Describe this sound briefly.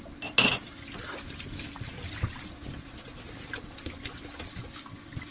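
Small plastic toy kitchen pieces clicking and knocking as they are set in place, a few separate knocks over a steady hiss.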